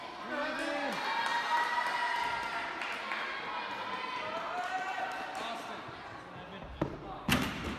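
Voices of spectators calling out and talking in a large gym. Near the end come two thuds about half a second apart, the second louder: the gymnast striking the vault springboard, then his hands hitting the vaulting table.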